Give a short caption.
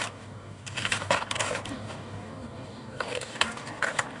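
Plastic toy auto-rickshaw being handled: its plastic body and wheels clatter and scrape against concrete in several short bursts of clicks.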